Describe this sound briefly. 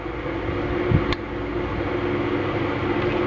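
Steady mechanical hum, like a workshop fan or motor, with a few light metallic clicks and knocks as steel coin dies and a small steel punch are handled and set down on a steel workbench.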